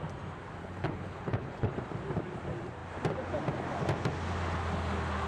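Aerial fireworks shells bursting with sharp bangs at irregular intervals over a continuous rumble and crackle. About four and a half seconds in, a steady low hum rises beneath the bangs.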